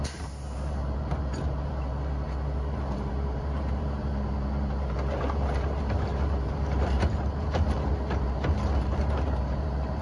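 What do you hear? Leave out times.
Rear-loader garbage truck's diesel engine passing close.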